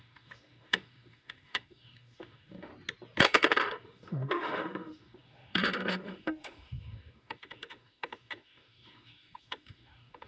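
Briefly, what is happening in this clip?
Hand tools clicking and clinking on a chainsaw's chain tensioner and guide-bar nuts while the chain is tightened. Light, scattered metallic clicks run throughout.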